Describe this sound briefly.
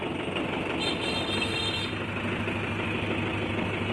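Mahindra Arjun Novo 605 tractor's four-cylinder diesel engine running steadily.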